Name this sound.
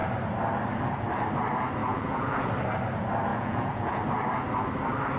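jet engine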